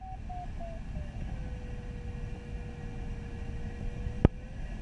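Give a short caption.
Inside a glider cockpit in flight: a steady rumble of airflow, with the audio variometer's tone wavering slowly up and down in pitch as the lift changes.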